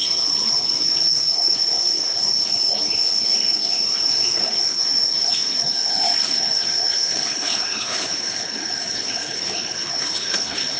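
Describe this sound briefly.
Steady, high-pitched drone of insects, held unbroken, with a fainter lower pulsing insect trill beneath it and scattered faint bird chirps.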